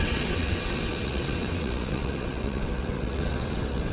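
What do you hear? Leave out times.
A standing EP2K electric locomotive and its passenger train, with a steady low rumble of running equipment.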